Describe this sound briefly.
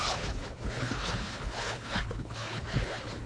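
Microfiber towel rubbing and wiping over a vinyl boat seat in quick, irregular strokes, with a few short spritzes from a trigger spray bottle.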